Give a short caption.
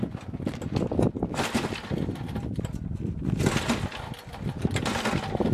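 Ariens snowblower's small engine being pull-started over and over on gas poured down the carburetor with the choke on, catching in short uneven bursts and dying again. It will not keep running, which the owner puts down to weak spark from an ignition coil that needs adjusting.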